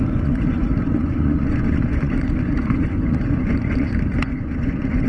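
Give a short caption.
Electric scooter rolling over asphalt, heard from a camera mounted low on it: a loud, steady rumble of wind and road noise.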